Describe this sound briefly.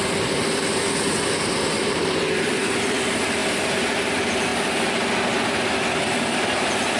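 Heavily loaded log truck's diesel engine labouring up a steep grade, growing steadily louder as it approaches.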